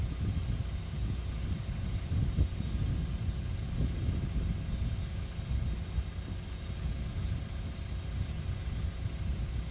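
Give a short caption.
A Cat 314E excavator's diesel engine runs under load while its ripper tooth works through hard volcanic bedrock.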